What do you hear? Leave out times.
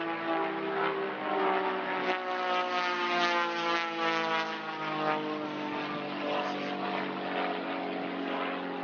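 Aerobatic biplane's piston engine and propeller droning overhead while it flies a smoke-trailing display.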